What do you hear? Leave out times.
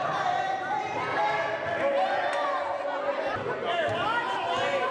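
A basketball bouncing on a hardwood gym floor as a player dribbles, with many overlapping voices of spectators and players talking and calling out.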